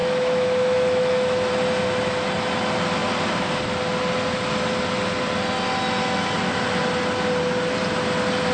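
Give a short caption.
Engine of a small tracked biomass harvester running steadily with a strong, steady whine while its tipping bin is lowered after dumping a load and the machine moves off.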